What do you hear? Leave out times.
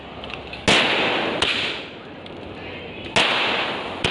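Fireworks going off in the sky.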